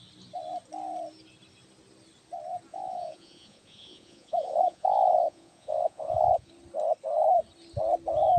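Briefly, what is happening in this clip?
Spotted dove cooing.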